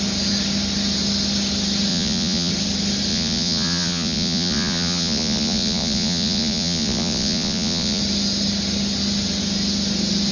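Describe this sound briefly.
Steady chorus of summer insects, a continuous high shrill that does not let up, over a steady low hum.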